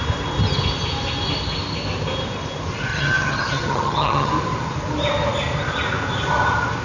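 Soft scrapes and a click of a steel spatula stirring thick rava khichdi in a steel pan, with faint high chirps in the background.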